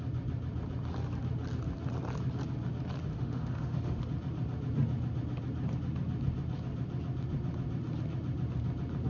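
A steady low machine hum, like a running fan or appliance motor. Over it come a few faint crinkles of a plastic zip-top bag as raw chicken breasts are put into it.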